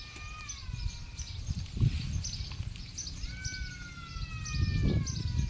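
A bird calling: two long whistles, each slowly falling in pitch, the second starting about three seconds in, over a steady low rumble.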